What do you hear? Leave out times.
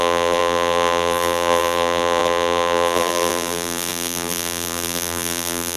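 Compressed-air spray gun spraying paint onto a transmission case in short bursts of hiss, the bursts coming thick and fast later on, over a steady machine hum.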